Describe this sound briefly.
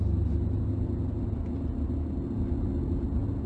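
6.1-litre HEMI V8 of a Dodge Challenger SRT-8 cruising at low revs in a high gear, heard from inside the cabin as a steady low rumble with road noise.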